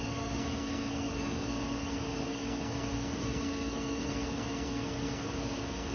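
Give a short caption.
Weeke Vantech 480 CNC router and its vacuum and extraction machinery running: a steady mechanical hum and rush of air with several steady tones.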